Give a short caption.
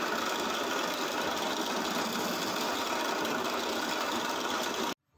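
Corded electric drill, mounted in a drill stand, running steadily and spinning a sanding drum while a curved wooden table leg is pressed against it, a constant motor whine under the hiss of sanding.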